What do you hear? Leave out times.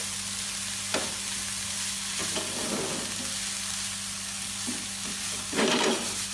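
Spatula stirring and scraping minced chicken filling around a nonstick frying pan, over a steady light sizzle from the still-hot pan just after the flame is turned off.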